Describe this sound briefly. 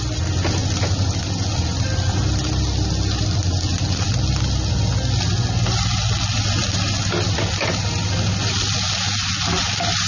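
Sliced aromatics and ginger frying in hot oil in a pan, sizzling steadily while being stirred, with scattered clicks of the utensil against the pan.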